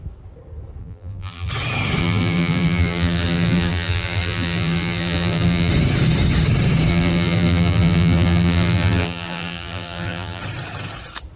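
Cordless drill with a spade bit boring a hole up through fibre-cement soffit board. The motor whines at full speed for about eight seconds, runs on more quietly for about two more, then stops near the end.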